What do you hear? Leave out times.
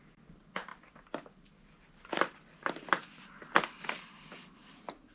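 Cardboard pizza boxes crackling and creaking under a sitting cat's weight as it shifts while grooming.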